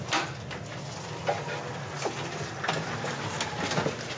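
Movement through a doorway by a power wheelchair and a service dog: one sharp click about a third of a second in, then scattered light clicks and taps over a low, steady hum.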